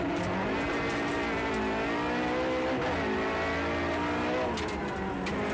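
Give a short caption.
Rally car engine heard from inside the cabin at full stage pace, its pitch climbing and dropping repeatedly through the gears, with scattered sharp clicks of gravel striking the car.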